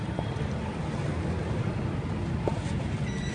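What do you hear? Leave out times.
Steady low rumble of street traffic.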